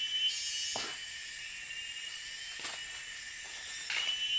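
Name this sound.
leaf rustling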